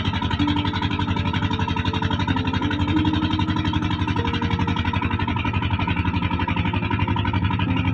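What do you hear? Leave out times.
Boat engine running steadily under way, a fast, even throb that holds the same level and speed throughout.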